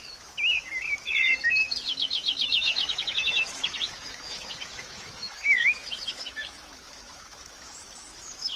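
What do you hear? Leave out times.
Songbirds chirping and twittering in short clusters of quick calls.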